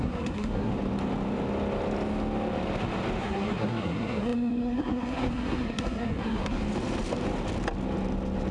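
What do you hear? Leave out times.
Inline-six (M50B25TU) of a BMW 525i E34, heard from inside the cabin under way. The engine note climbs slowly through one long pull in gear.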